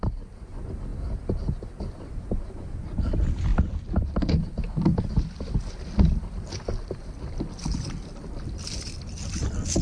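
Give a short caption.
Wind rumbling on the microphone over water lapping against a kayak hull, with scattered small knocks and clicks.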